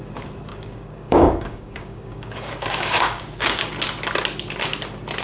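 One sharp knock about a second in as a plastic-cased item is set down on a table, then the irregular crinkling of a foil packet being handled for the last few seconds.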